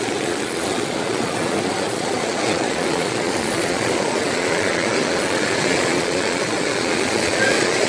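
Ocean surf breaking and washing up over a sandy beach. The steady rushing swells louder near the end.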